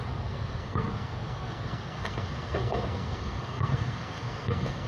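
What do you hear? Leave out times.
Basketball bouncing on pavement: a few scattered bounces early.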